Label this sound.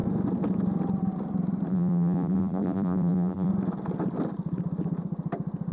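motorcycle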